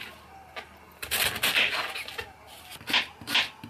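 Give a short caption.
Kitchen knife cutting an onion on a wooden cutting board, a string of separate chopping strokes.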